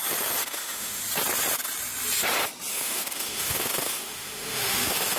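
Fiber laser cutting machine cutting thin sheet steel: a steady hiss from the cutting head that swells and drops about once a second as it works through the cuts.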